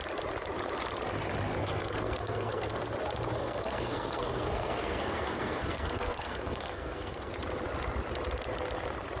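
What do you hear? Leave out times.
Wind rushing over the microphone of a phone carried on a moving bicycle, with steady road rumble and a few sharp knocks from bumps.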